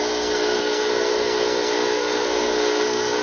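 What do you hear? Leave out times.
Battery-powered backpack sprayer's pump motor humming steadily while spraying.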